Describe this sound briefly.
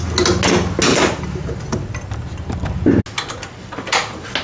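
A few sharp metal clinks and knocks of tools.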